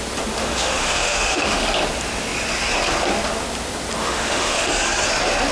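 Electric motor of a toy remote-control monster truck whirring in two short bursts as it drives, with a few sharp knocks.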